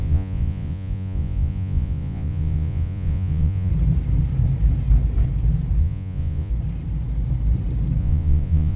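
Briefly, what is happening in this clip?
Car driving on a wet road, heard from inside the cabin: a steady low rumble of engine and tyres, with a few faint knocks.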